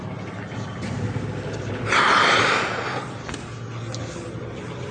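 A single loud, sharp huff of breath about two seconds in, fading over most of a second, against a low steady hum.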